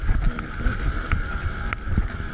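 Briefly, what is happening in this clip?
KTM 300 EXC single-cylinder two-stroke dirt bike engine running under load while riding over rough grass, picked up by a handlebar-mounted camera, with wind buffeting and frequent knocks from the bumps.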